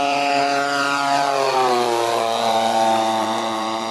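Radio-controlled Phoenix Model P-51 Mustang scale model flying a low pass, its motor and propeller running at a steady high note. It is loudest about one and a half seconds in, then drops in pitch as it goes by and grows fainter as it climbs away.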